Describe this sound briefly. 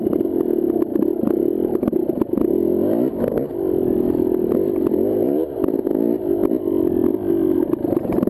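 Single-cylinder two-stroke engine of a 2005 Yamaha YZ250 dirt bike, revving up and dropping off again and again as the rider works the throttle, with clattering and knocks from the bike over rough trail.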